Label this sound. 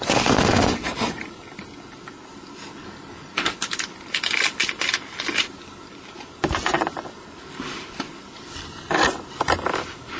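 cat pawing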